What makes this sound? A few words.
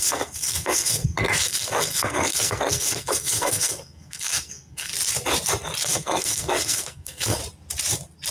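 mortar and pestle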